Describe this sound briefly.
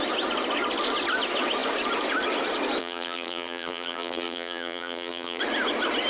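Many small birds chirping and twittering in quick runs over a steady background hiss.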